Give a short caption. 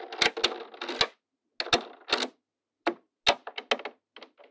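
Small magnetic balls clicking as they snap onto one another, in an irregular run of sharp clicks. Several stretches of rattling come as clusters of balls roll and shift together.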